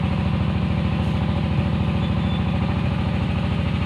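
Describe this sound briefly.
Engine of an automatic clay brick-making machine running steadily at constant speed, a loud even low drone with a fine regular pulse.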